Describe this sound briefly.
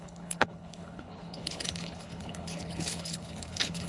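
A bunch of keys on a ring jangling and clicking while a key is worked into the T-handle lock of an aluminium diamond-plate truck toolbox, with several sharp metallic clicks.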